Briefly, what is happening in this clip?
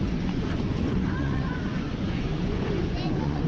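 Steady rumble of wind and movement on a neck-mounted action camera's microphone as the wearer skates, with scattered chatter of other skaters on the rink.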